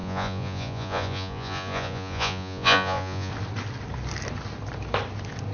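Dried chiles negros being torn open and deveined by hand: faint, scattered crackles and rustles of brittle chile skin and stems, the sharpest about two and a half seconds in. A faint steady low hum sits underneath.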